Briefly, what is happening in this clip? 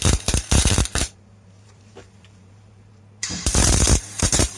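Wire-feed (MIG) welder's arc crackling as short welds are laid on steel.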